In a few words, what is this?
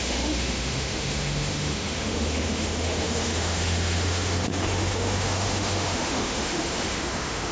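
rain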